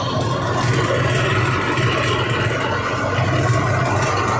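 Mahindra Novo 605 tractor engine running steadily under load while pulling a seed drill through rice stubble, with the noise of the drill working the soil over it.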